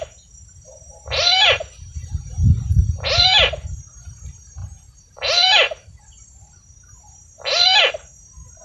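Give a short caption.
Coucal calls.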